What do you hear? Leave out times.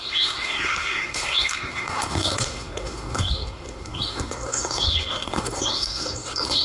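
Small birds chirping repeatedly.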